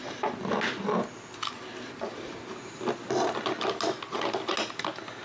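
Hard plastic parts of a DX combining robot toy being handled and snapped together: a scatter of irregular clicks and knocks, more of them in the second half.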